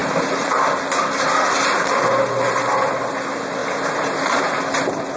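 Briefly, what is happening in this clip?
Heavy demolition machinery, an excavator's diesel engine, running steadily.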